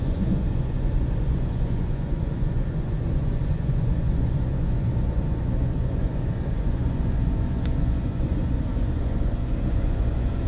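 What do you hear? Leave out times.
Onboard sound of a JNR KiHa 40 single-car diesel railcar under way: the diesel engine drones steadily over the wheel and track rumble.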